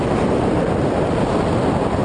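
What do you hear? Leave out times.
Wind rushing over the microphone and the rattle and clicks of a bicycle rolling over the road.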